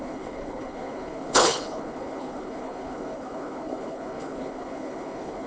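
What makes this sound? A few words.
keyboard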